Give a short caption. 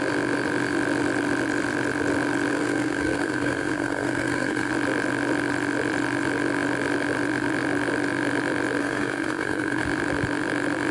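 A steady, unchanging hum holding two fixed pitches, one low and one higher.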